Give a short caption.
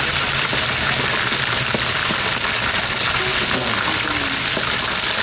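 Whole mojarras frying in hot oil in a pan.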